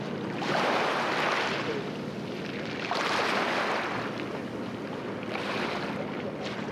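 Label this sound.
tugboat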